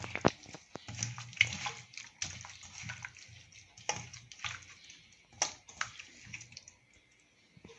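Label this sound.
hand mixing food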